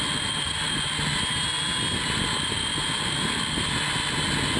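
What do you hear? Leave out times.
Electric hexacopter's brushless motors and propellers running steadily in a hover, heard from on board: a steady whine that wavers slightly in pitch, with a low hum.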